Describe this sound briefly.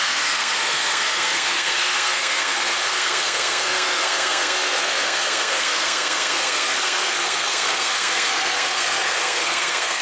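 Chicago Electric corded reciprocating saw running steadily while cutting through a wooden board.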